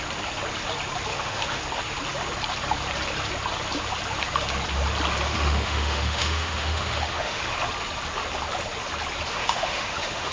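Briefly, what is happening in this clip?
Shallow stream trickling steadily as a golden retriever wades through it.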